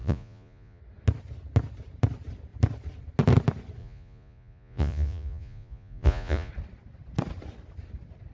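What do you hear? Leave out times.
Daytime fireworks.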